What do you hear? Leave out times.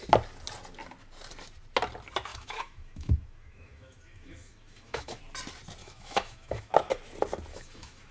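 Cardboard trading-card boxes and packs being handled on a table: a series of short knocks and rustles.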